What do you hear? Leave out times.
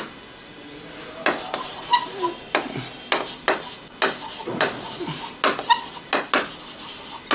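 Marker pen writing on a whiteboard.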